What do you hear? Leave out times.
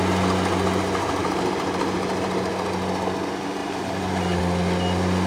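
Kubota combine harvester's diesel engine running steadily under working load, a constant low hum over machine noise.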